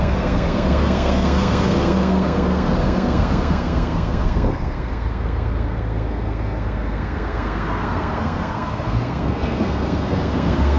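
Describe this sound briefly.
Heavy diesel semi trucks hauling loads of logs and lumber passing one after another, engines running under load with deep rumble and tyre noise, swelling loudest as each goes by.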